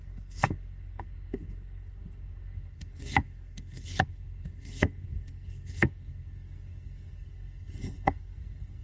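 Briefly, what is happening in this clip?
Knife chopping food on a wooden cutting board.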